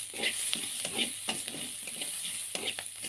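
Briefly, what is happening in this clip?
Metal spatula scraping and stirring onions, shallots and garlic frying in oil in a metal wok.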